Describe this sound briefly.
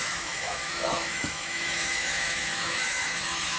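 Handheld electric sprayer running steadily, its small motor whining under the hiss of fine mist as it sprays seedlings.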